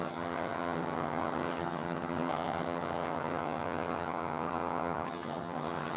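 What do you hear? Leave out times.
Ice hockey play in a large indoor rink: a steady wash of skates scraping the ice and echoing hall noise, with a few sharp stick-and-puck clacks.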